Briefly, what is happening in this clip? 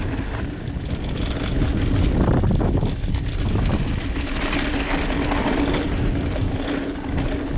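YT mountain bike running fast down a dirt trail: tyres rolling over dirt and wind buffeting the microphone, with a steady hum underneath.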